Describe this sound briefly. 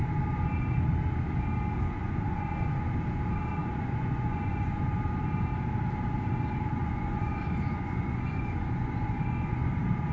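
Ro-ro ferry MV Isle of Lewis lowering its bow visor shut, its machinery giving a steady droning hum with a low rumble.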